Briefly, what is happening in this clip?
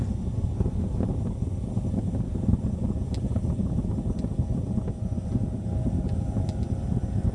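Wind buffeting the microphone, a heavy, uneven low rumble.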